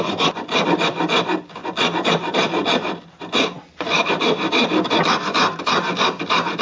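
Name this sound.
rasp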